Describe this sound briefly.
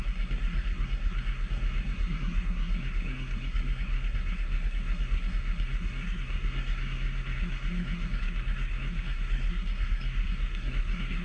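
Bell 206A helicopter in flight, heard from inside the cabin: a steady loud drone of turbine engine and rotor with a rapid, even beat from the main rotor, and a thin steady whine over it.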